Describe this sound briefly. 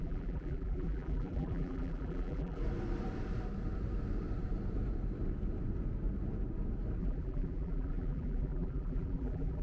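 Car driving along the road: a steady low rumble of tyres and engine.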